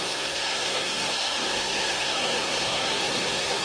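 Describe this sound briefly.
Narrow-gauge steam locomotive Palmerston standing and letting off steam in a steady, loud hiss.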